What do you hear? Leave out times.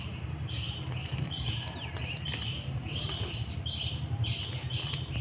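Small birds chirping faintly.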